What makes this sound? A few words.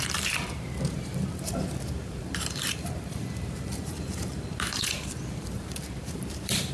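slime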